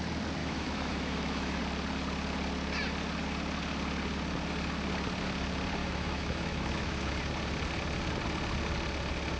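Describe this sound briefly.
The engine of a Microplus 600 cabin cruiser running steadily as the boat cruises along a canal, a constant low hum with a wash of water and air noise over it.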